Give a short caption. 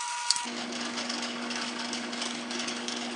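Wood lathe running while a parting tool cuts into the base of a spinning Baltic birch plywood bowl: a steady scraping hiss of the cut over the motor's steady tone.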